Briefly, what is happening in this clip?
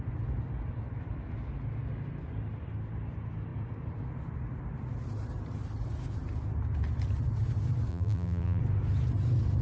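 Wind rumbling on the microphone.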